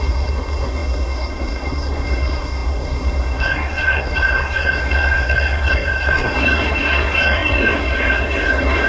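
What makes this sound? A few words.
crossing bell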